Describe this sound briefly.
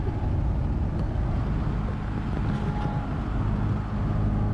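1979 Alfa Romeo Alfetta 2.0's engine running steadily at highway cruising speed, heard from inside the cabin along with road and wind noise.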